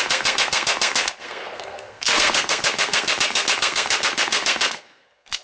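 1944 M3 "grease gun" submachine gun firing .45 ACP on full auto at a fairly low rate of about nine shots a second: a burst of about a second and a half, a short pause, then a longer burst of nearly three seconds. A single sharp crack follows near the end.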